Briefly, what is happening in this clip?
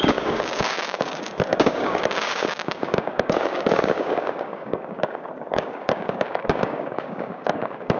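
Fireworks going off all around: a dense, continuous run of bangs and crackling from many rockets and firecrackers, near and distant.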